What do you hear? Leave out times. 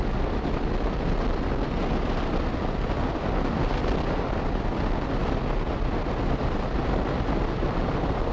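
Heavy, steady wind noise on the microphone over a 2022 Triumph Speed Twin 1200 motorcycle cruising at a steady throttle, its 1200 cc parallel-twin engine running underneath.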